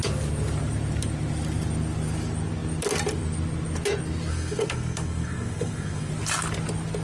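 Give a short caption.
Steady low engine hum under small plastic and metal clicks and taps as nylon anchor clips are pushed into the holes of a metal furnace door frame.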